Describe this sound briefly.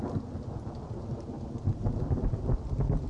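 Thunderstorm sound.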